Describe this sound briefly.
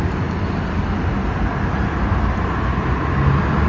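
Urban street ambience: a steady rumble of road traffic, swelling a few times.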